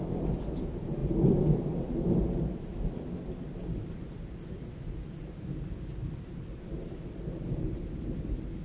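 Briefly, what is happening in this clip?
Thunder.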